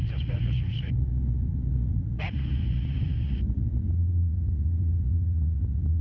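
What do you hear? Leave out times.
Alisport Yuma ultralight's engine and propeller running steadily, heard inside the cockpit.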